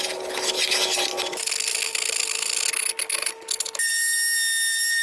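Irregular scratching and clicking of hand work on a wooden board. About four seconds in, it gives way abruptly to the steady high-pitched whine of an electric sander clamped upside down in a workbench, with a wooden disc pressed against its pad.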